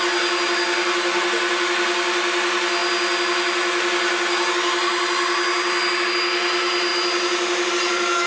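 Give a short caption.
Table-mounted wood router running steadily with a high whine as a 1/4-inch bit cuts a mortise in the maple box for a lid-support hinge.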